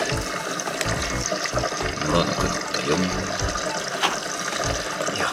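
Washing machine draining: water running steadily through the drain hose and elbow into the floor drain trap, during a drain test of the freshly resealed trap.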